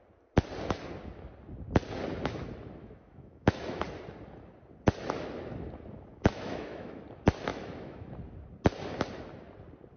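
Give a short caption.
SKY CITY multi-shot firework battery firing.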